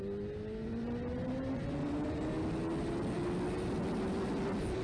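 Motorcycle engine pulling under acceleration, its pitch rising for about the first two and a half seconds and then holding steady, over loud rushing noise.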